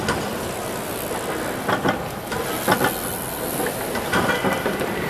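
Steady din of a busy exhibition hall, with scattered short knocks and clicks.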